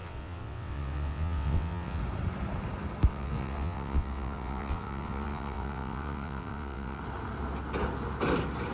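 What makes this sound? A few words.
truck engine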